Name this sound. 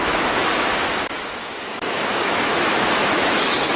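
ambient noise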